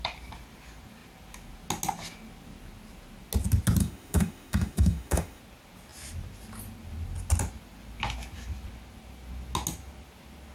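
Laptop keyboard keys tapped in a quick run of about eight strokes, typing a short word, with a few single clicks before it and three more spread out over the following seconds.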